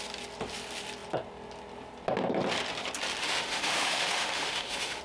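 Plastic packaging crinkling and rustling as bagged items are handled and a poly mailer is opened, with light clicks early on and a sharp knock a little over one and a half seconds in.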